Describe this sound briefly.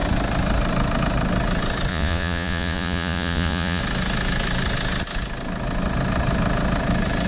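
2012 Ford Transit's diesel engine idling steadily with the bonnet open.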